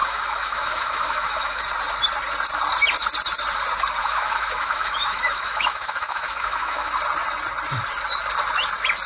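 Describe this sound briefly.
Birds chirping and trilling in short, scattered calls over a steady hiss.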